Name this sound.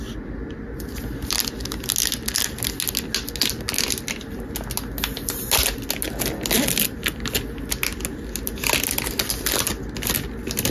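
foil wrapper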